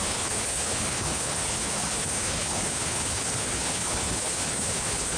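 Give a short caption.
Kuang Si waterfall's tiered cascades rushing: a loud, steady, dense roar of falling water.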